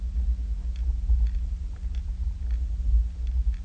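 Underwater sound around a camera being towed through the water: a deep, constant rumble of water moving past the housing, with a steady low hum and scattered faint clicks.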